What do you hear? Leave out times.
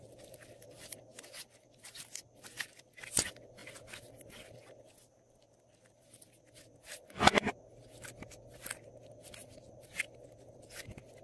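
Pink glossy slime being stretched, folded and squeezed by hand, giving a run of small sticky clicks and crackles.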